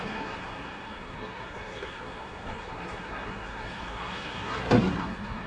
Donegall Place, Belfast, UK - Queens Arcade
Recording in a common space of shoppers, there are still buses, much fewer people walking in the space, and essential shops closing for the evening. This is five days after the new Lockdown 2 in Belfast started.